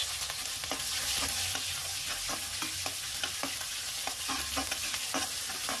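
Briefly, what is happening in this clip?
Sliced onions and cumin seeds frying in hot oil in a metal kadai, sizzling, while a long metal spatula stirs them and scrapes and clicks against the pan.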